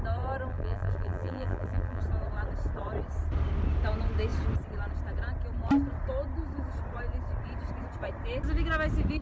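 Steady low rumble of a car's cabin from the back seat, under a woman talking; a single short click about five and a half seconds in.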